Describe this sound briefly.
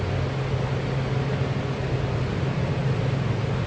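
A steady low mechanical hum throughout.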